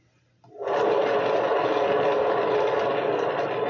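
A canvas spinner's motor starts up just under a second in and runs with a steady whir, turning the canvas fast.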